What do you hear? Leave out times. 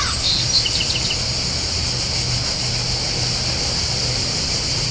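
Summer countryside ambience: a steady high-pitched insect chirring, with a bird calling in three runs of about six to eight quick repeated notes.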